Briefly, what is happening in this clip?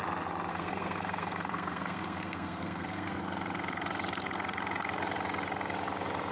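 An unseen engine running steadily, a constant low droning hum with a fast even pulse.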